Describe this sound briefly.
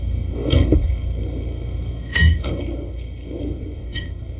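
Metal chopsticks and ceramic plates clinking as noodles are lifted from one dish to another.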